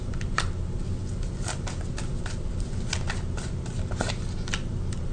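Tarot cards being shuffled and handled by hand: a run of irregular short snaps and flicks of card stock, over a faint steady low hum.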